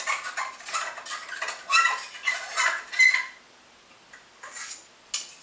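Metal carving fork and large spoon clinking and scraping against a frying pan and each other as spaghetti is twisted into a nest, a busy clatter for about four seconds, then a few lighter single clinks.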